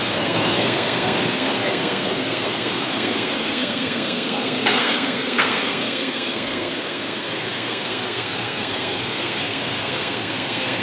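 Steam locomotive 3642 hissing steam steadily as it moves off, with two short knocks about four and a half and five and a half seconds in.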